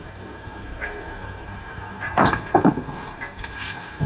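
A pair of dice thrown the length of a craps table: quiet for about two seconds, then a sharp knock as they strike, followed by a few smaller clicks as they tumble and come to rest.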